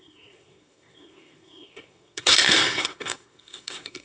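A sheet of scrap paper rustling as it is picked up and handled: a loud, sudden rustle about halfway through, then a few smaller rustles.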